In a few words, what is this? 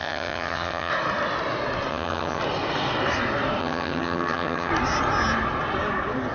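model jet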